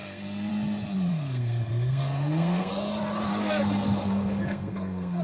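Car engine held at high revs on loose gravel, dropping about a second in, climbing back up and then slowly easing off near the end. A hiss of tyre noise and spraying gravel runs under it in the middle.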